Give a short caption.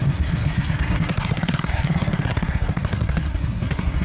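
Two-stroke single-cylinder trials engine of a TRS RR 300 sidecar outfit running close by at low revs, pulling steadily with small changes of throttle as it works through the woodland section.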